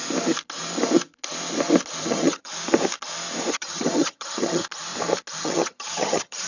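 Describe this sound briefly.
Cordless drill with a small bit boring drain holes through the bottom of a plastic storage tote.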